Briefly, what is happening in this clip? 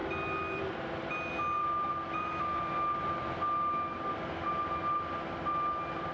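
Backup alarm of a reversing bottom-unloading (flow boy) asphalt truck, beeping at an even rate over diesel engines running.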